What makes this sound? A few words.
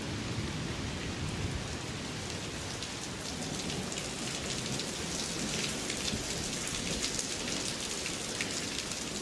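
thunderstorm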